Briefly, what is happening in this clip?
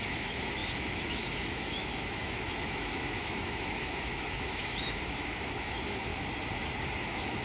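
Outdoor natural ambience: a steady low rumble and hiss, with short high bird chirps a few times.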